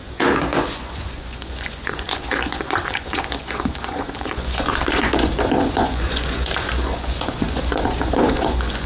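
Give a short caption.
Silicone spatula folding thick, wet cake batter in a glass bowl: irregular squelches and scrapes against the glass.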